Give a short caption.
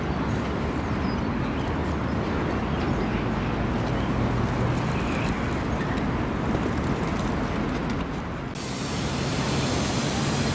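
Steady low rumble and hum of trains at a railway station.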